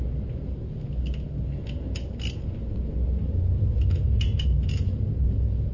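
Hand tools clinking on the metal of a Nissan VQ35DE engine's timing-chain end as a ratchet and wrench are worked on it: two clusters of light metallic clinks, over a low steady rumble.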